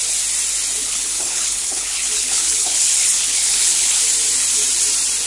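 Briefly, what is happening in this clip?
Chopped onion, capsicum and green chillies with spices and soy sauce sizzling in oil in a non-stick frying pan while being sautéed, with a steady hiss and a few faint scrapes and taps of a wooden spatula.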